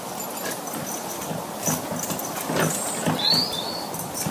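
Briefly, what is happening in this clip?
A horse being saddled.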